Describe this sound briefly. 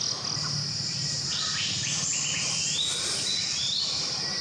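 Forest ambience.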